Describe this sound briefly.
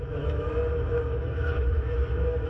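Renault Clio Sport 182's 2.0-litre four-cylinder engine heard from inside the cabin, driven hard: it revs up and drops back again and again as it goes through the gears.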